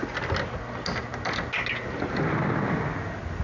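A house door's deadbolt and doorknob latch being unlocked and turned: several sharp metallic clicks, then a soft swish as the door swings open, with a couple of light thumps near the end.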